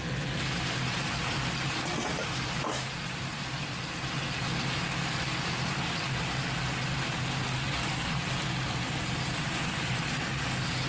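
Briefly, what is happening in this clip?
Chicken and onion sizzling in a frying pan as they are stirred with a spatula.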